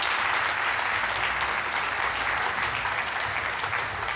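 Audience applauding steadily, the clapping easing off slightly near the end.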